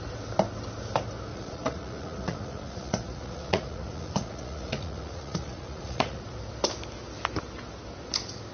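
Footsteps climbing a ship's stairway, one sharp step about every 0.6 seconds, over a steady low hum.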